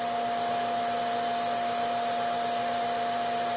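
Steady mid-pitched CW sidetone from an Icom IC-7300 transceiver, held while the rig is keyed into a Heathkit SB-200 linear amplifier so its tune and load controls can be peaked for maximum power out; the tone cuts off just before the end as the key is released. A steady low hum and hiss run beneath it.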